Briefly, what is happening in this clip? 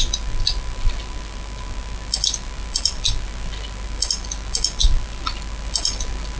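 Light, sharp clicks of a computer mouse and keyboard at an irregular pace, often in quick pairs, as mesh vertices are selected and faces filled. A faint steady high tone runs underneath.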